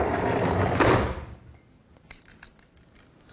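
Radio-controlled toy car's electric motor and wheels running along a tabletop, ending in a thump about half a second in as the car is caught by hand and stopped. A few faint clicks follow.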